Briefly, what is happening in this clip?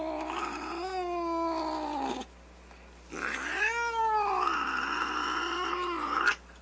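Domestic cat yowling angrily in three long, drawn-out moaning calls whose pitch wavers up and down.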